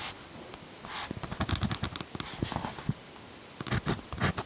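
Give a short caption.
Ballpoint pen writing on paper: quick scratchy strokes in runs, with short pauses now and then.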